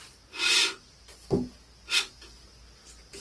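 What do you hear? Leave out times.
Badminton string (Yonex BG80) being pulled through a racket's frame during stringing: about ten short, bright swishes at uneven intervals.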